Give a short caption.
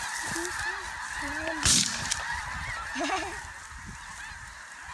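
A large flock of snow geese calling overhead: a dense, unbroken chatter of high-pitched honks.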